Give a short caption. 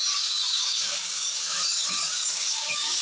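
Angle grinder scouring rust off a bench vise casting: a steady high grinding hiss with a scratchy, shifting edge as the spinning disc is worked over the metal.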